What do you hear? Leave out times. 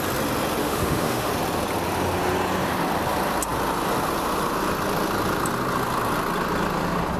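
Steady road traffic noise, with a city bus's engine running alongside, heard from a moving bicycle.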